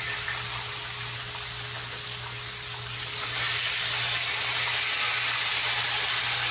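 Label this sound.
frying fish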